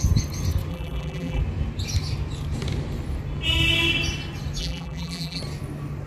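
Birds chirping in short, scattered calls, with one louder, longer call about three and a half seconds in, over a steady low hum.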